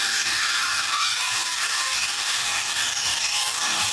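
Power tool running steadily while cutting: a dense, even hiss with a faint wavering whine.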